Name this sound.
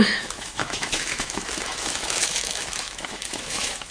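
packaging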